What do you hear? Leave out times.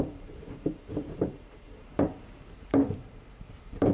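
Particleboard panels knocking and clattering as a middle divider is fitted into place.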